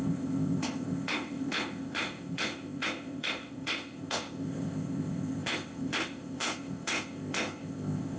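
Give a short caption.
Hand hammer striking a hot mild steel bar on an anvil, forging a taper.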